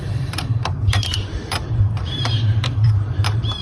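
Irregular sharp metallic clicks and taps of a wrench working a brass air-line fitting onto the transmission's splitter port, with a couple of faint short squeaks.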